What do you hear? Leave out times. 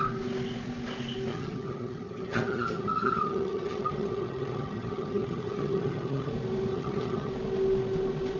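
Single-disc rotary floor machine running with a steady hum, its brush scrubbing foamy cleaning solution over a hardwood floor. The machine's loudness swells and eases a little as it is swung back and forth.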